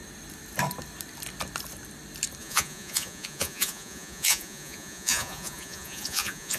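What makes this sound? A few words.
tongs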